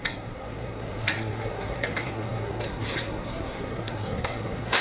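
Cordless power ratchet running steadily as it backs out a camshaft bearing-cap bolt, with a few light metal clicks and a sharper metallic clatter near the end.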